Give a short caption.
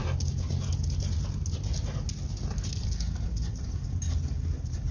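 Horse's hoofbeats on a sand arena: soft, uneven thuds and ticks over a low steady rumble.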